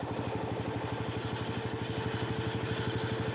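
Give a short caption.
Fowler VF crawler tractor's single-cylinder two-stroke diesel running steadily under load with an even, rapid firing beat as it tows a ring roller.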